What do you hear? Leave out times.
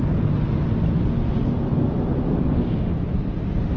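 Road traffic on a city avenue: a steady rumble of engines and tyres.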